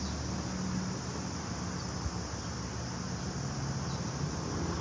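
Steady outdoor background noise: a low hum carrying a few steady tones, under an even high-pitched hiss.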